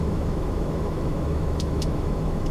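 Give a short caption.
Twin Pratt & Whitney PT6A turboprop engines and propellers of a Beechcraft King Air F90 running steadily at taxi power, a constant drone heard from the cockpit.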